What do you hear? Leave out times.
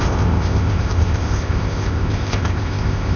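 Steady low hum of a room air conditioner running, with a few faint light clicks from photocards being handled.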